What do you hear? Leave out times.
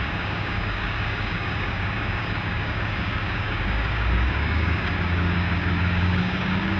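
Caterpillar wheel loader's diesel engine working as the loader pushes a pile of sand with its bucket, the engine speed rising and falling several times under load, with other heavy equipment running.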